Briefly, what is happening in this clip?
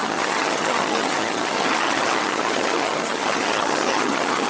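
Steady rain falling: an even hiss of rain with many small drop hits, at a constant level throughout.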